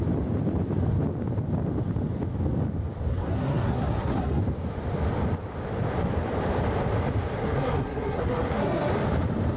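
Atlantic surf breaking and washing up the beach, with wind buffeting the microphone throughout. The hiss of the surf swells twice, around four seconds in and more strongly near the end.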